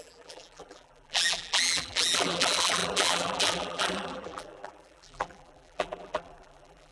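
Cordless driver driving a screw through a door's hinge-side jamb, running in several short bursts with its pitch rising and falling. A few light knocks follow near the end.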